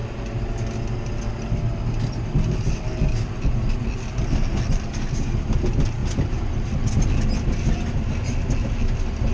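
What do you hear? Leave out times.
John Deere 7530 tractor's six-cylinder diesel engine running steadily under load, heard inside the cab. Frequent short knocks and rattles come from the tractor bouncing over the rough stubble.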